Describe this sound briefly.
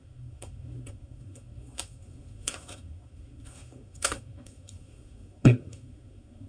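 Paper rustling and crinkling as hands press down and handle glued paper cutouts in a journal, with scattered light taps and clicks.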